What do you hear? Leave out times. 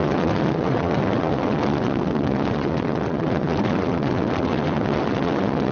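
Steady wind rush over the microphone of a moving motorbike, with the bike's engine and road noise underneath.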